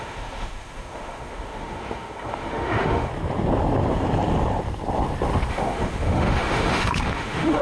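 Snowboard sliding and carving down a snow slope, the board hissing and scraping over the snow with wind rushing on the microphone. It grows louder through the middle, and a short sharp scrape comes near the end.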